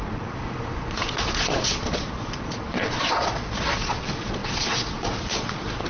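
Pages of a large picture book being leafed through: paper rustling with several sharp snaps and flaps, starting about one and a half seconds in and loudest around the middle.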